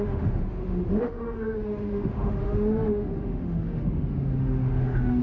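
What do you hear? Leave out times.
2023 Corvette C8 Z06's 5.5-litre flat-plane-crank V8 heard inside the cabin, pulling hard through an autocross course. The engine note rises and falls with the throttle, with sharp drops in pitch at quick upshifts.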